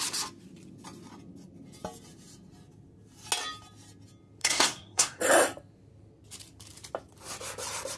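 Sandpaper rubbed back and forth by hand over a steel cover plate, quick rasping strokes sanding off dirt and flaking paint. The sanding stops for a few seconds of lighter handling noise with a few short, loud scrapes, then starts again near the end.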